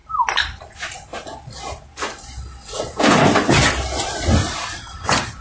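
Paper shop towel rustling as it is rubbed over the oily valve cover and ignition coils, with a few light clicks and knocks from handling parts about half a second in and near the end.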